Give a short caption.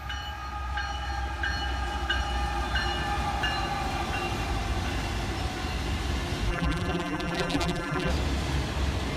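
Freight train passing.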